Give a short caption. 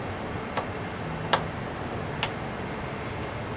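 A few light, irregular metal clicks and ticks as a small screwdriver works in the exposed dial mechanism of a Mitutoyo 510-105A indicating micrometer, nudging it toward zero, over a faint steady hiss.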